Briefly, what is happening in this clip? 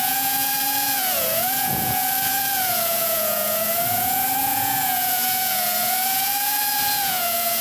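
Radio-controlled model aircraft's motor and propeller whining steadily close to the microphone.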